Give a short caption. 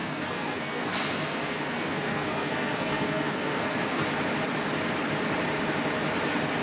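Web offset rotary printing presses running.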